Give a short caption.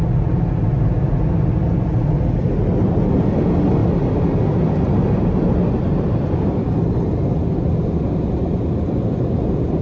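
MCWW car wash blower dryers running, a loud steady rush of air heard from inside the car during the drying stage.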